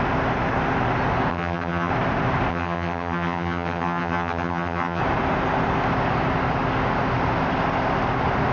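Steady traffic noise: a constant low rumble and hiss of vehicles, with a faint steady hum running under it.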